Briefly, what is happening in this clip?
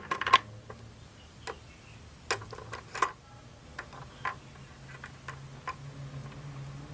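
African grey parrot's beak tapping and gnawing on a plastic bucket handle and its metal wire: irregular sharp clicks.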